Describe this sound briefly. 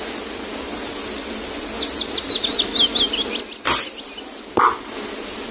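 Longbow shots.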